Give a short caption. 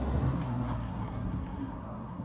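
A motor vehicle passing close by.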